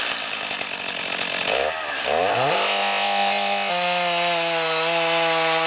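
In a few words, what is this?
chainsaw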